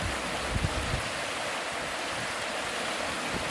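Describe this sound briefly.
Steady rush of a flowing river.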